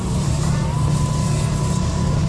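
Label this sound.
background hum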